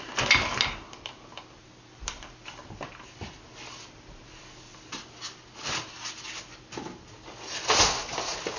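Crib parts being handled and pulled from their shipping box: scattered light clicks, clinks and knocks, with sheets of packing paper rustling and a louder rustle about seven and a half seconds in.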